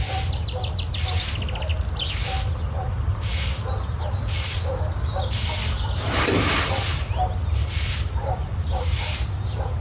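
Broom sweeping a tiled courtyard floor, one swish about every second. A single sharp clack about two-thirds of the way through is the loudest sound.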